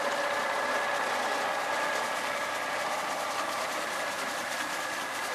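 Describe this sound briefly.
Tractor engine running steadily while it pulls a vintage McCormick reaper-binder cutting wheat, with the binder's cutter bar, reel and gearing clattering rapidly and evenly.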